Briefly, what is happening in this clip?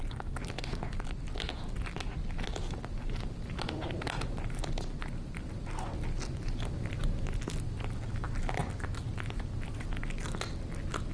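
Tabby cat chewing raw chicken neck, close up: irregular wet crunches and bites of bone and gristle. She chews lightly, as her teeth are weak.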